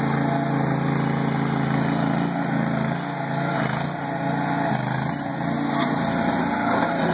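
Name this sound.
skid steer engine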